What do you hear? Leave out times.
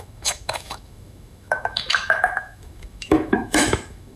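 Clear blue slime being squeezed and stretched by hand.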